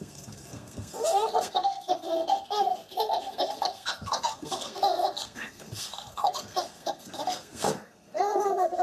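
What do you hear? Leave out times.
A baby laughing hard in repeated runs of short, high-pitched laughs.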